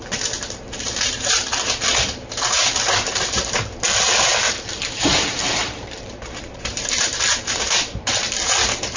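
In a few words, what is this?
card pack wrapper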